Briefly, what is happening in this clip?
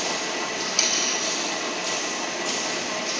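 Drive motor and gearing of a column-and-boom welding manipulator running as the boom is moved, a steady mechanical whir with a high whine.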